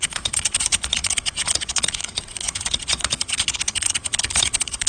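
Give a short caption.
Ducky One 3 Mini 60% mechanical keyboard with Cherry MX Clear tactile switches being typed on. Spaced single key presses come first.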